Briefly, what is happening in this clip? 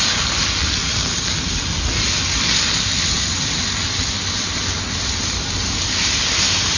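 Chicken, pineapple and vegetable skewers sizzling in oil on a hot flattop griddle: a loud, steady hiss that swells in places as more skewers are laid down.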